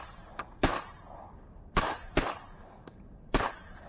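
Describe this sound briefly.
Shotgun blasts at ducks over the decoys.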